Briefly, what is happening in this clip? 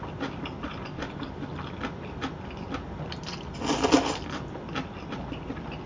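Slurping jjajangmyeon (black bean sauce noodles) in several short bursts, with small clicks of chewing and chopsticks between them.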